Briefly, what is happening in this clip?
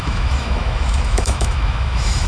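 Computer keyboard keys clicking: a few scattered keystrokes.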